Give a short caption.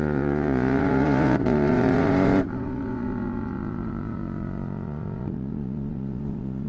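KTM 1290 Super Duke R's V-twin engine under hard acceleration.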